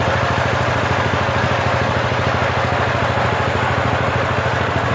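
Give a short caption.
Single-cylinder diesel engine of a two-wheel power tiller running steadily with a fast, even clatter as the tiller works across ploughed soil.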